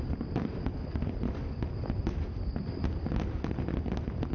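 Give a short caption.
Fireworks finale: aerial shells bursting in a dense, continuous barrage of booms and crackles.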